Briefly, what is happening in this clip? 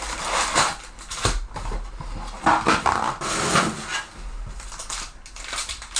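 A cardboard trading-card box being opened by hand, with irregular bursts of cardboard scraping, tearing and sharp clicks.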